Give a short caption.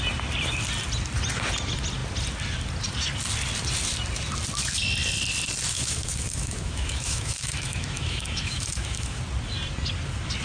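Footsteps crunching and rustling through dry grass and reed stalks, with a steady low rumble underneath. A bird chirps a few times.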